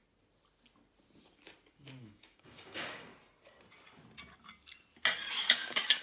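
Metal spoon scraping and clinking against a stainless steel dish of stir-fried pork mince, loud and busy from about five seconds in. Before it, a brief swish about three seconds in.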